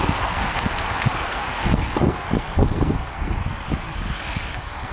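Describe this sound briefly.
Road noise as cyclists ride past.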